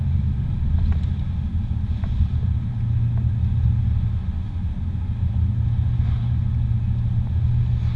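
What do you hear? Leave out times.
Steady low rumble of a car driving on a paved road, engine and tyre noise heard from inside the cabin.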